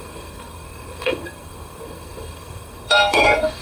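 Glass lid of a covered serving dish clinking as it comes off: a faint knock about a second in, then two sharp clinks close together near the end, ringing briefly.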